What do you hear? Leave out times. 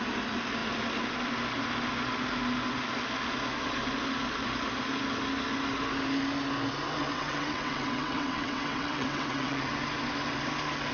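Countertop electric blender running steadily, blending a liquid, with a motor hum under a loud whirring.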